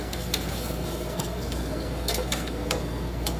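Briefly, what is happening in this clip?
A slotted steel spatula stirring and scraping a simmering tomato chutney mixture in an aluminium pot, with irregular clinks of metal against the pot over a steady low hum.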